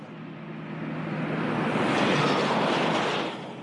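A road vehicle driving past, its engine and road noise building for about two seconds, peaking around two and a half seconds in, then fading away.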